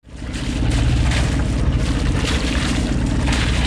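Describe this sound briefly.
Alberg 30 sailboat motoring: its inboard engine runs at a steady, even rumble, with wind and water rushing past.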